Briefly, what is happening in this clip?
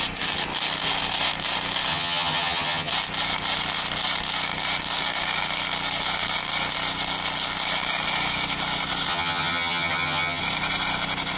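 A steady machine hum.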